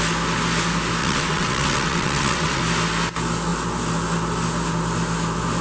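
A steady, unchanging mechanical hum with a low drone and an even hiss over it, broken by a brief dropout about three seconds in.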